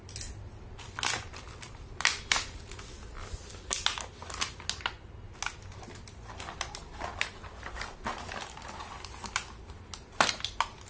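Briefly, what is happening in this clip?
Clear plastic blister packaging being torn open and crumpled by hand, an irregular run of sharp crackles and crinkles.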